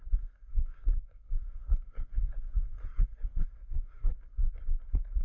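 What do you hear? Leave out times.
A trail runner's footfalls at a steady pace.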